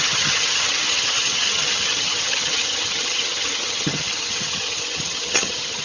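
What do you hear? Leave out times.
Chicken feet frying in hot oil in a stainless steel pot: a loud sizzle that starts suddenly as they go in and slowly dies down, with a few sharp clinks of a metal spatula against the pot.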